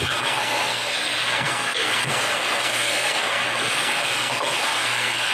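Ground pork and bacon sizzling steadily as they fry in a stainless steel pot, stirred with a spoon that scrapes the pot, with a sharp knock about one and a half seconds in.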